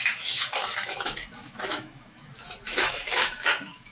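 A hockey card pack being handled and opened: the wrapper crinkles and the cards rustle and click together, in two spells of irregular rustling, the second, around three seconds in, the louder.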